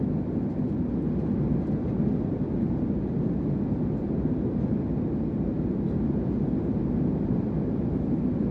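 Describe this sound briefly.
Jet airliner cabin noise in flight: the steady roar of the engines and rushing air heard from a window seat, deep and even.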